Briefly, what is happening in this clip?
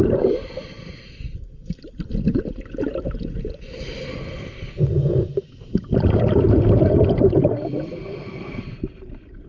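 A scuba diver breathing through a regulator, heard underwater.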